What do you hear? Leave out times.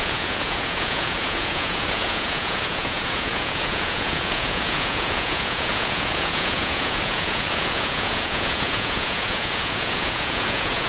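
Steady, even hiss of a Hunter low-profile ceiling fan running, with no distinct motor hum or ticking.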